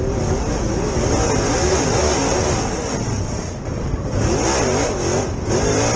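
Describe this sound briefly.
Dirt super late model's V8 race engine heard from inside the cockpit, revving up and down in pitch as the throttle is worked through the turns, with several brief lifts off the throttle.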